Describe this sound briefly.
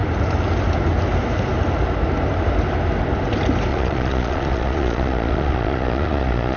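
Steady low rumble of the Hanseatic Inspiration's diesel engines as the cruise ship passes.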